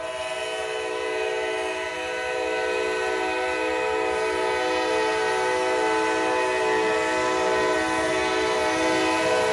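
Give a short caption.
Diesel freight locomotives rumbling past.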